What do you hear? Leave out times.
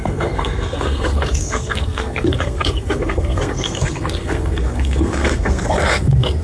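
Close-miked eating sounds: chewing and biting mouthfuls of rice and oily chicken skin curry, with many short wet clicks and crunches. There is also the squelch of a hand mixing rice into the curry.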